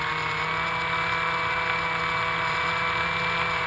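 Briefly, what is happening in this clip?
Electric motor and propeller of an AXN Floater Jet RC plane, heard from a camera on board: a steady pitched whine over wind rush.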